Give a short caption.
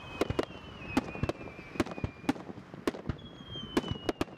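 Fireworks display: dozens of sharp bangs from aerial shells going off.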